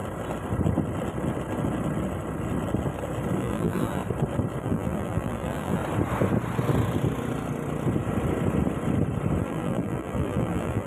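Wind rushing and buffeting over the microphone of a moving scooter, with the scooter's engine and road noise running underneath.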